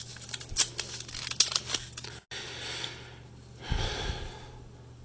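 Foil trading-card pack wrappers crinkling and cardboard cards being handled: a run of small sharp clicks and rustles, a split-second dropout about halfway, then softer rustling.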